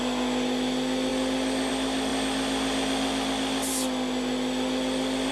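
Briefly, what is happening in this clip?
Parkside PKZ 80 C5 compact air pump's piston compressor switching on abruptly and running continuously with a steady, loud mechanical hum. Its pitch shifts slightly a few times, and a few short clicks and hissy bursts sit on top.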